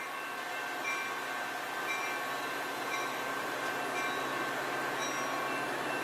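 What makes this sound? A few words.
commuter train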